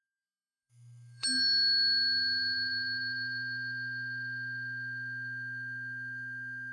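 A tuning fork struck once, about one and a half seconds in, ringing on in a clear pure tone with a faint high overtone and slowly fading. A low steady hum starts just before the strike.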